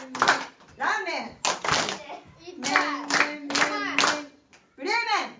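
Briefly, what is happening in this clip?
Rhythmic hand clapping by a woman and a group of children, with voices singing along.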